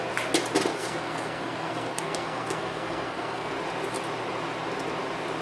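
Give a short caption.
Small clicks and taps of a DAT deck's circuit boards and wiring being handled during reassembly.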